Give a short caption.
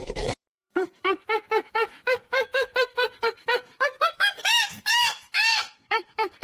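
A primate calling.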